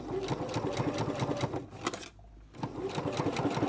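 Electric domestic sewing machine running a straight stitch along the edge of layered cotton fabric, with a rapid, even clatter of needle strokes. It stops for under a second a little after halfway, then starts sewing again.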